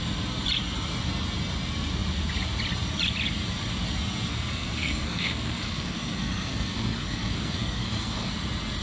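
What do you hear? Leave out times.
Caged budgerigars chirping.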